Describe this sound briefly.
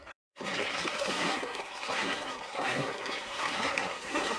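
Water sloshing and splashing around a wire crab scoop net swept through shallow water, heard close up from a camera on the net's pole.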